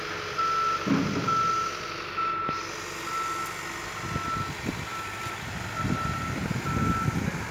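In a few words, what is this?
reversing alarm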